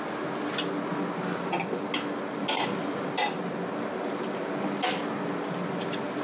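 Metal feeding tweezers clicking and tapping against the glass floor of a tank as mealworms are set down: about six short sharp clicks, the loudest a quick double tap near two and a half seconds in.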